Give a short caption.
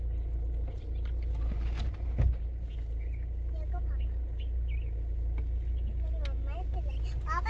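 Low steady rumble of a Hyundai Creta heard from inside its cabin while it is in reverse gear.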